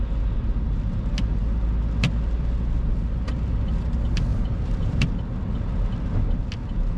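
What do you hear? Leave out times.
Steady low road and engine rumble of a car driving on a wet road, heard from inside the cabin.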